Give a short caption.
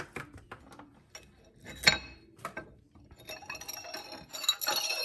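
Mesh-backed arabesque mosaic tiles clinking against one another and the granite countertop as the tile sheet is handled and lifted. A few light taps and a sharper knock come first.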